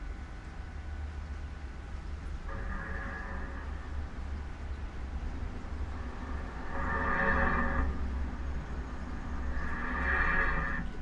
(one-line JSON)
{"title": "Utena, Lithuania, under the bridge, re-visited", "date": "2018-07-17 11:30:00", "description": "so, after 7 years, I try to make some kind of study of the same bridge again. some changes under the bridge - there's new pedestrian trail...I places omni mics and contact mic on bridge construction and the recordin is the mix of there sources", "latitude": "55.50", "longitude": "25.60", "altitude": "103", "timezone": "Europe/Vilnius"}